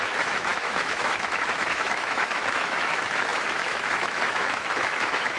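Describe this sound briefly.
Studio audience applauding, a steady even clapping of many hands.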